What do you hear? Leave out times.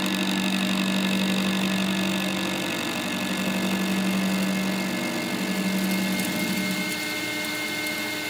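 Victor metal lathe running with a carbide insert tool taking a facing cut on a block held in a four-jaw chuck: a steady machine whine and hum.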